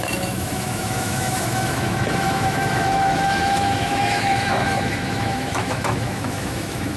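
Butter and kulchas sizzling on a large flat iron griddle, with a few clicks of metal tongs against it, over a steady rumble of street noise. A steady high tone holds for about five seconds through the middle.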